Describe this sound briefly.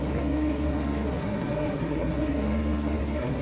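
Steady machine hum at one fixed pitch, with a low rumble underneath that swells and eases slightly.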